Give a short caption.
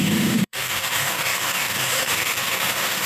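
Chicken pieces frying in a pan with lemongrass, chillies, tomato and onion, a steady sizzle.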